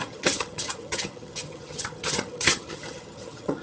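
A deck of tarot cards shuffled by hand: a run of short, irregular card strokes, a few a second, that stops shortly before the end as a card is drawn.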